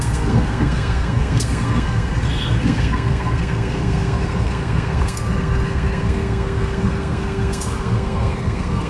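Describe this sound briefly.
Diesel-electric locomotive running while shunting in a rail yard: a steady low engine rumble with a steady hum, and a few faint short high ticks.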